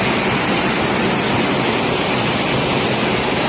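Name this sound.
floodwater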